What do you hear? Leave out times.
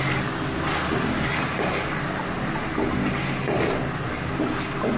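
Chicken pieces and onions sizzling in hot oil in a kadai, with a wooden spatula stirring and scraping against the pan in short irregular knocks.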